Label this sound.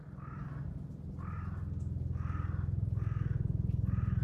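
crow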